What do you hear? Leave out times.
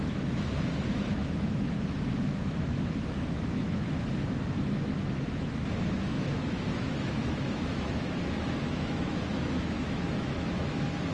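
Ferry's engines running steadily with the rush and splash of its wake churning behind the stern.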